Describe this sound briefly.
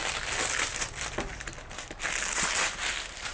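Clear plastic shrink-wrap on a cardboard product box being slit and pulled off, crinkling and crackling.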